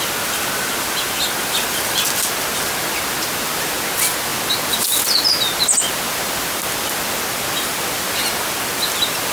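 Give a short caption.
Small songbirds chirping in short, high clusters over a steady outdoor hiss.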